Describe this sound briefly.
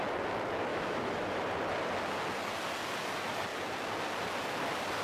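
Rushing airflow blasting the camera microphone in tandem skydive freefall, a loud steady roar.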